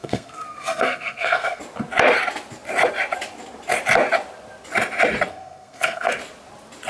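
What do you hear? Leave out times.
Kitchen knife slicing tomatoes on a wooden cutting board: a long run of irregular knocks as the blade cuts through and strikes the board, broken by a few short pauses.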